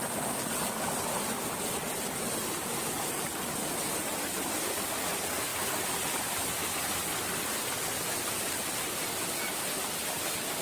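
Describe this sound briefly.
Small waterfall pouring close up onto rock: a steady, loud rush of falling and splashing water.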